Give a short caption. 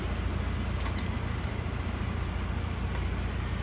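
Ford Raptor pickup truck's engine running steadily at low speed, a low rumble, as the truck reverses a trailer into the water.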